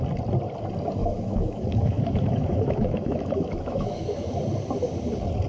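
Muffled, continuous water churning and bubbling, picked up by a camera in an underwater housing. A faint high whine joins for a moment past the middle.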